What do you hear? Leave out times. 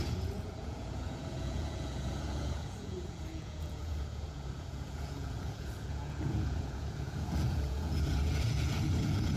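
Peterbilt 520 McNeilus ZR garbage truck's diesel engine running.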